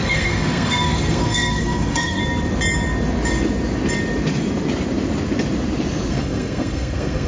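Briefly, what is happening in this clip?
Long BNSF coal train rolling past: a steady rumble and clatter of coal car wheels on the rails.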